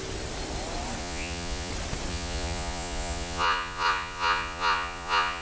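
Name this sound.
raven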